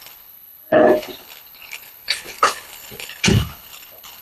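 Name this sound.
stir-frying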